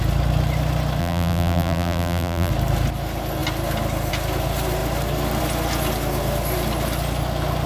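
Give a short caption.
Compact tractor's engine running steadily as it drives a rear forestry mulcher.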